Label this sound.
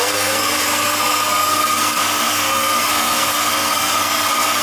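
milling machine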